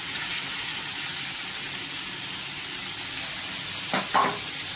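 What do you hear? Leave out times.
Small pond fish frying in hot mustard oil in a blackened iron pan, a steady sizzle, stirred with a steel spatula.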